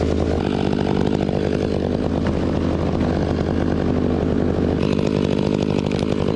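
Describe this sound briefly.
Gas chainsaw running during the felling of a maple tree's trunk sections.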